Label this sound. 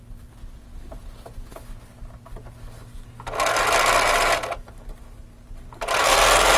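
sewing machine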